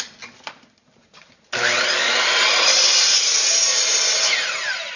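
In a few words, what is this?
miter saw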